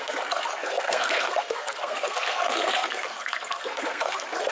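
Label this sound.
lake waves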